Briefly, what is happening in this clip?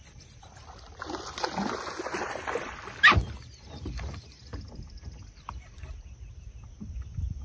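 Hooked bass splashing and thrashing at the water surface while it is fought to the boat, in several separate bursts.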